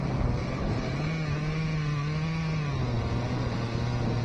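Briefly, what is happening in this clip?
Two-stroke chainsaw cutting into the base of a teak trunk. The engine runs continuously, its pitch rising and falling repeatedly as the throttle and cutting load change.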